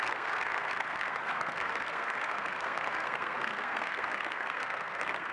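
Audience applauding: many hands clapping in a dense, steady wash that eases slightly near the end.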